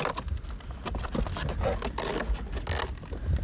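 Close-up handling noise from an RC boat's battery bay: a run of sharp clicks and plastic rattles with a few short rasping bursts, as the battery is strapped down inside the AquaCraft Revolt 30's hull and the hatch is fitted.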